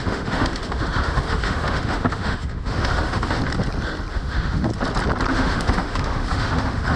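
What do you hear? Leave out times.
Mountain bike riding fast down a dirt trail: steady tyre noise over dirt and stones, with many rattles and knocks from the bike, and wind rushing on the microphone.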